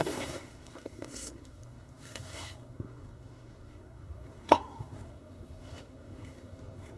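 Potting soil scooped and poured into a small pot with a metal hand scoop, in a few short gritty rushes. About four seconds in, the scoop gives one sharp metallic clink that rings briefly.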